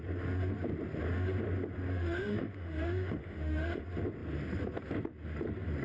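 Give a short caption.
Racing powerboat's outboard motor running steadily at speed, with the rushing hiss of spray thrown up around the hull.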